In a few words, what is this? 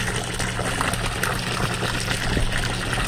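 stream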